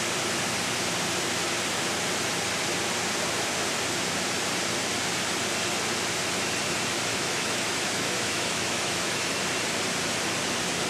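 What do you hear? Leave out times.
Plastic recycling and pelletizing line machinery running: a loud, even rushing noise with a few steady hum tones.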